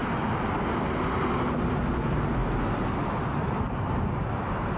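Steady noise of road traffic and running vehicle engines.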